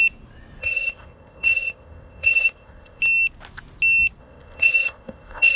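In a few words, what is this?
drone buzzer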